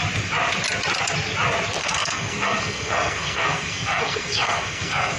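Sharp metal clinks of a ring wrench and screwdriver on a rocker-arm adjusting screw and locknut during valve clearance adjustment on a Mitsubishi 4G13 engine. The clinks come about one and two seconds in and again near the end. A string of short animal calls, about two a second, sounds in the background.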